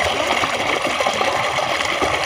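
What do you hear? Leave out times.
Water running and trickling steadily through a narrow channel into a shallow flooded field.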